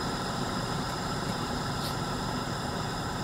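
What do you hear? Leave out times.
Well pump system running steadily just after cutting in: a faint, even hum of water being pushed into the pressure tank, with a few thin high whine tones and a couple of faint ticks. The pressure is climbing from the cut-in toward the 50 PSI cut-out of the 30/50 pressure switch.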